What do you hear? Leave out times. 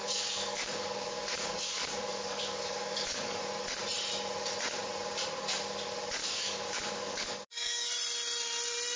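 A machine runs with a steady, even hum, with occasional short hissing bursts.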